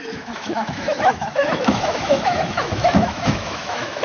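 Water splashing and sloshing as a small boat is flipped over in the water, with voices and laughter over it.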